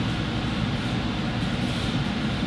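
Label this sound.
hand tool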